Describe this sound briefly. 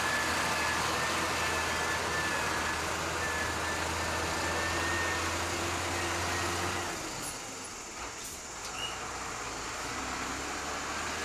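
Heavy diesel engines of a HOWO dump truck and a Hyundai crawler excavator running steadily and loudly as soil is loaded and the loaded truck drives off.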